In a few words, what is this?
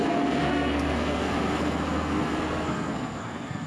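vehicle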